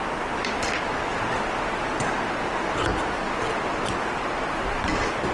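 Steady hiss of rain falling outside, with a handful of sharp clicks and taps as tailor's chalk, a wooden ruler and large fabric shears are worked on a table; the sharpest tap comes about a third of the way in.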